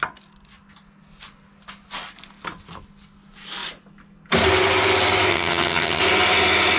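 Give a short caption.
A few light knocks and scrapes as swarf is brushed off the work.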